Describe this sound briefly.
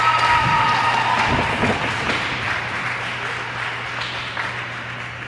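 Rink audience applauding.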